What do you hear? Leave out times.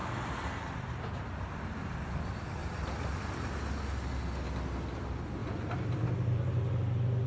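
Road traffic going by.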